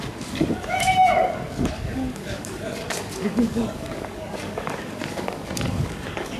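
Men's voices shouting short calls, loudest near the start and about a second in, over scattered sharp knocks and footsteps on the pavement.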